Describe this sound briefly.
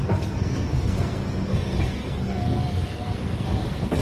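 Moving passenger train running on the rails: a steady low rumble with irregular clicks and knocks of the wheels over rail joints.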